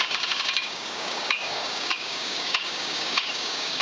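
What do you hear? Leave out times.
Rain gun sprinkler running.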